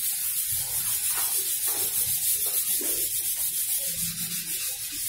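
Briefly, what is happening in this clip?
Whiteboard eraser rubbing fast back and forth over a whiteboard, wiping off marker writing.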